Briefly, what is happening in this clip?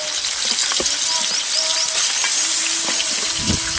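Wood cooking fire under a pot, crackling: a steady hiss with scattered crackles and pops.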